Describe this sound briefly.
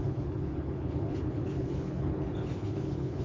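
Steady running rumble heard inside a moving Swiss SBB panorama passenger coach.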